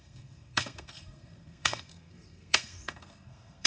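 A machete chopping a green bamboo pole laid across a wooden log: five sharp strikes, about one a second, the middle one the loudest.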